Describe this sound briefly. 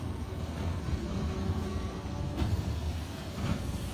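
Injection moulding machines running on a cup production line.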